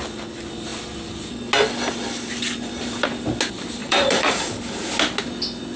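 Metal sheet trays clanking against a stainless steel rack: a series of sharp knocks, one about one and a half seconds in, a quick cluster around four seconds and one more past five seconds, over a steady low hum.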